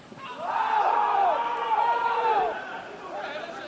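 Voices shouting or chanting from the stadium crowd in rising and falling phrases, loudest from about a second in and dropping away before the end.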